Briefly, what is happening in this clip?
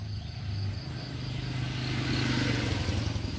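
A motor vehicle's engine passing by.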